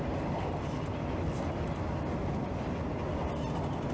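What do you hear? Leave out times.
Hanshin electric train running along the track, with continuous running noise.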